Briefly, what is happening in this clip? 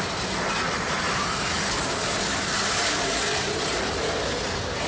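Freight train cars rolling past close by: a steady rumble of steel wheels on the rails.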